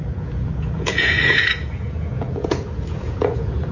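Electric desk fans running with a steady low rumble of motor and moving air, with several sharp clicks and a brief rattling scrape about a second in.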